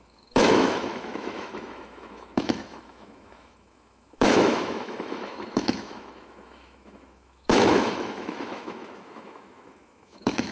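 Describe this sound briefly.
A Forward 'Rodeo Wrangler' 500-gram firework cake firing shot after shot.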